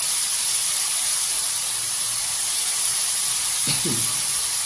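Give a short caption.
Chopped tomatoes, chillies, shallots and garlic sizzling steadily in hot oil in an aluminium wok.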